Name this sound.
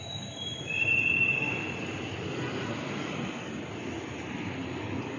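vehicle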